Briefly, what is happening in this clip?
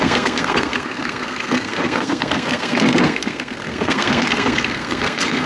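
Mountain bike riding down a rocky trail: a dense noise of tyres on loose stone with constant rattling clicks.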